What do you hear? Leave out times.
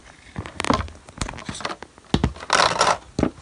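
Thin clear plastic packaging trays being handled, making a few separate bursts of crinkling and rustling with sharp clicks and taps of plastic.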